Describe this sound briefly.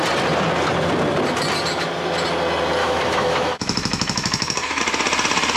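Bobcat compact track loader's diesel engine running steadily as it works.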